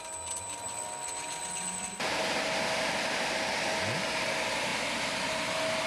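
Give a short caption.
Belt-driven radial fan running at speed, driven by an electric motor through an Optibelt Super XE-Power Pro V-belt: a steady rush of air with a steady whine.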